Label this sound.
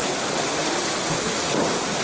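swimming splash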